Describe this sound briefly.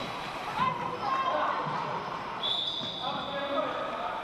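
A handball bouncing on a wooden court floor, a few sharp thuds, amid players' shouts.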